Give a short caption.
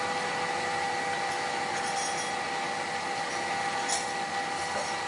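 Electric stand mixer running steadily, its whisk beating eggs and sugar in a steel bowl.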